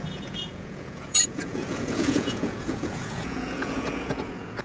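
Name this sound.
metal tools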